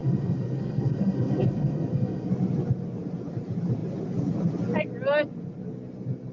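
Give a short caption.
Boat motor running as the boat moves over the water.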